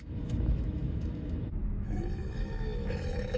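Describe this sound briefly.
A woman belches after swallowing a pre-workout drink from a shaker bottle.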